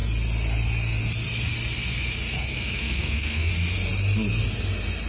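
Heavy truck engine running steadily with a low hum, its pitch shifting briefly about three and a half seconds in.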